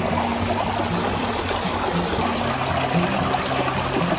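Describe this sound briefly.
Small river's water running steadily over its bed.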